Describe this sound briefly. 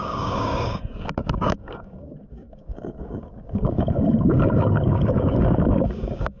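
Underwater sound of a diver breathing through a scuba regulator: long low bubbling exhalations alternate with short hissing inhalations, about three breaths in all.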